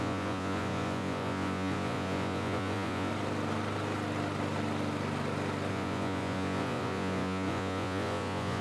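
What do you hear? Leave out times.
Briggs & Stratton lawnmower engine running at a steady speed.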